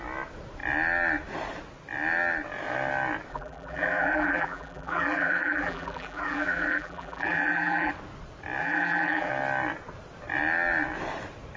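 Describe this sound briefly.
Tamaraw (Mindoro dwarf buffalo) calling.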